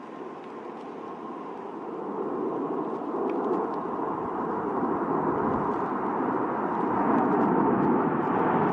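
Boeing 787 jet engines climbing out just after takeoff and passing overhead: steady jet noise with a faint high whine, growing steadily louder.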